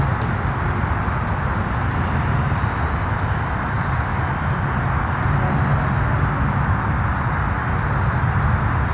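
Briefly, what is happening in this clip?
Steady outdoor rushing noise with no clear single source.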